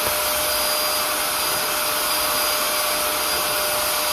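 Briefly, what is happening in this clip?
Vacuum hose and nozzle run over car floor carpet.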